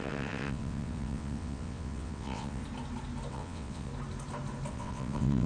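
Liquid pouring into a metal cocktail shaker: a thick blueberry purée trickling in stops a little under half a second in, then bourbon is poured from its bottle with faint splashing and small ticks. A low steady hum runs underneath.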